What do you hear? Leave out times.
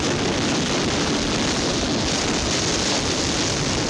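Loud wind buffeting the microphone while riding an open motorcycle along a road, with the engine and tyre noise running underneath.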